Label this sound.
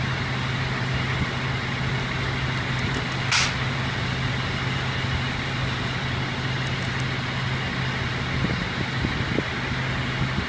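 vehicle engine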